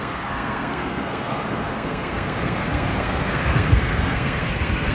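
Blizzard wind blowing steadily, with a gust buffeting the microphone about three and a half seconds in.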